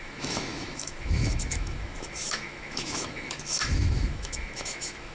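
Pen scratching on paper in short irregular strokes, with paper rustling and a couple of dull thumps from handling, as a pattern of a broken neon tube is traced.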